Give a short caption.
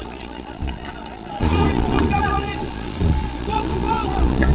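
Open-air football match heard from the touchline: players' shouts and calls over a low rumble of wind on the microphone, with a few sharp knocks.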